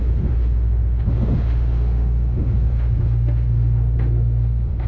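A boat's engine running with a steady low drone, with a few faint clicks over it.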